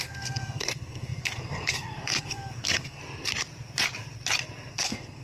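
A metal digging blade striking soil and stones around a young tree's base, sharp strikes about twice a second. A rooster crows faintly twice in the first half.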